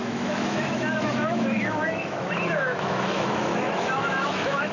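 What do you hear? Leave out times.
Hobby stock race cars' engines running as the cars lap a dirt oval, with people talking over them.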